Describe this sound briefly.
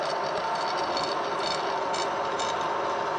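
Edgwick metal-turning lathe running under power during thread cutting, a steady drone with a constant whine.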